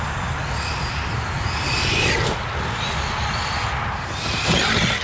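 Electric radio-controlled cars driving off-road over grass and leaf-strewn dirt. Their motors' high whine rises and falls as they accelerate, loudest about two and four and a half seconds in, over a steady low rumble.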